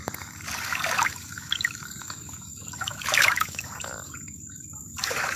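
Water lapping and splashing in a few soft swishes, the strongest a little past halfway.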